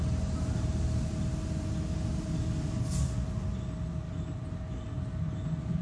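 Steady low mechanical rumble with a constant whine, easing off a little at the start, and a short hiss about three seconds in.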